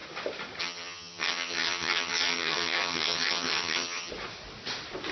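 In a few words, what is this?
paper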